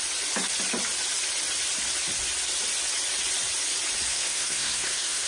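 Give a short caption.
Whole chicken breast frying in hot grease in a pan, a steady sizzle.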